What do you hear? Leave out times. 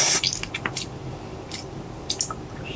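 Soft eating sounds from a person chewing grapefruit: a few noisy breaths or sniffs through the nose.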